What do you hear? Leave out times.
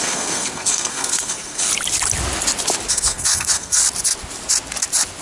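A dog's paws crunching on crusted spring snow as it trots up, an irregular run of crisp steps that grows louder as it comes close.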